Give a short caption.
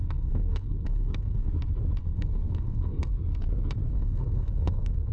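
Heavy wind rumble on an action camera mounted on a windsurf rig planing at speed in a force 5–6 wind, peppered with frequent sharp ticks of water and chop slapping the board.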